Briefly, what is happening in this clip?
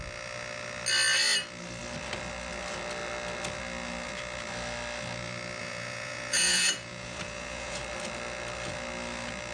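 Oregon electric bench chainsaw-chain grinder running with a steady hum.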